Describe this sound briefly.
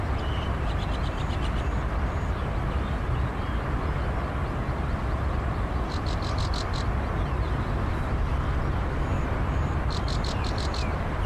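Countryside dawn ambience: a steady low rumble underneath.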